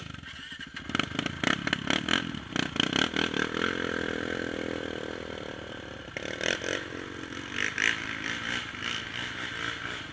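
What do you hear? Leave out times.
Honda TRX450 quad's single-cylinder four-stroke engine on a trail ride, revving up and falling back again and again as the throttle is worked.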